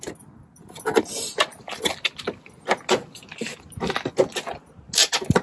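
A thin metal pick tool clicking and scraping against the steel rocker sill of a Jeep Grand Cherokee WJ as the plastic trim clips are pried out of their holes: a string of small, irregular metallic clicks, with a louder couple of clicks near the end.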